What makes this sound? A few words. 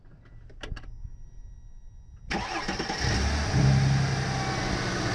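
car engine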